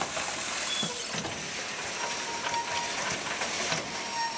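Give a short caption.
Labrie automated side-loader garbage truck running, its hydraulic arm lifting and emptying a wheeled trash cart into the hopper, with repeated knocks and clatter from the cart and the arm.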